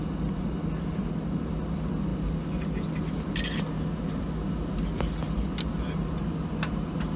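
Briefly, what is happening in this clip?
Cabin noise of an Airbus A319 taxiing, heard from a seat over the wing: its two CFM56 engines run steadily as a constant hum over a low rumble.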